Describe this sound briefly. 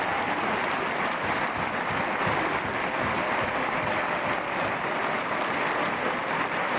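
Stadium crowd applauding steadily.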